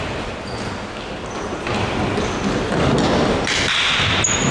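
Futsal play in an echoing sports hall: the ball thudding off feet and the floor, with short high squeaks of court shoes on the floor, louder in the second half.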